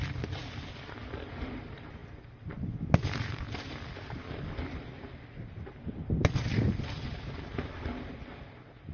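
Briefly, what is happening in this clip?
Fireworks bursting in a night display.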